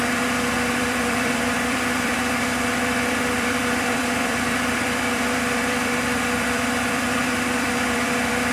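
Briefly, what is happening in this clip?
Bosch WAQ28470GB washing machine spinning its empty drum at a steady 1400 rpm: a constant motor hum and whine that holds one pitch, over the rush of the spinning drum.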